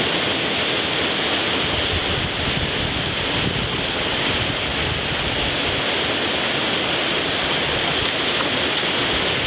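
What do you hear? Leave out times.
Water pouring over a river weir: a steady, loud rush of white water.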